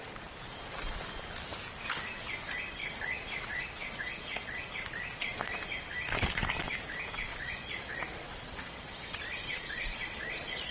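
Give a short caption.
Steady high-pitched drone of insects.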